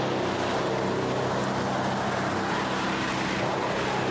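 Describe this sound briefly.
Wood-chipping plant with a drum chipper running steadily.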